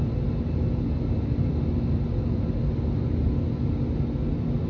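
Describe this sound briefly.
Steady roar of an Airbus A319-115's CFM56 jet engines and the rushing air, heard inside the cabin from a window seat over the wing during the climb. A deep rumble with a steady low hum running through it, unchanging throughout.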